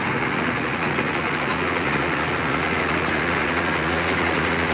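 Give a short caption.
CLAAS Crop Tiger combine harvester running steadily while cutting soybean.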